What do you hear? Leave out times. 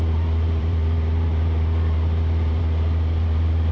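Cessna 172's piston engine and propeller running steadily in flight, a loud, even drone heard from inside the cabin.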